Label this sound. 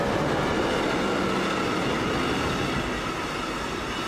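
freight train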